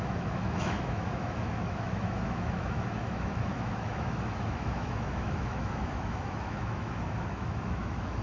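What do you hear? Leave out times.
NJ Transit MultiLevel double-decker commuter train standing at the platform with a steady low hum and rumble.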